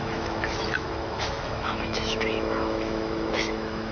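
Hushed, whispery voices over a steady hum of several low tones and hiss. Short hissy sounds come about a second and a half, two and a quarter, and three and a half seconds in.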